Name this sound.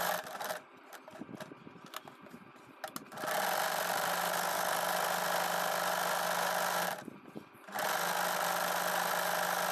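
sewing machine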